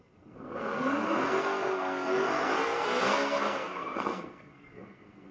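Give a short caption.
Drag-racing car accelerating hard at full throttle down the quarter-mile strip.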